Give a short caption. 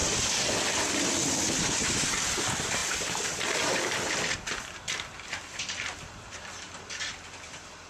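A luge sled's steel runners hissing and scraping on ice as it slides up the outrun and slows down.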